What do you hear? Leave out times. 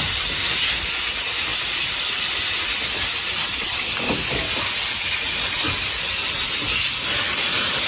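Sausages sizzling on a barbecue grill.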